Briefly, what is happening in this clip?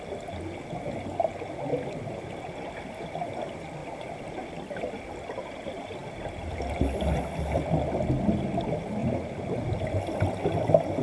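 Scuba divers' exhaled air bubbles rising underwater, a steady irregular bubbling and gurgling.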